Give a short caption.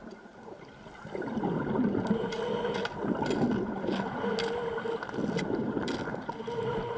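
Underwater sound of a scuba diver breathing through a regulator.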